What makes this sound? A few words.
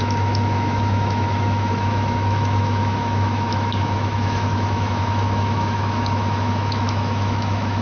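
deep frying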